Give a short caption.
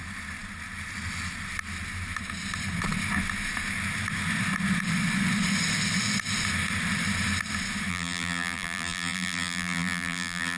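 Skis sliding and carving over groomed snow with wind rushing past the microphone, starting quiet and growing steadily louder as speed builds, with a few sharp clicks along the way.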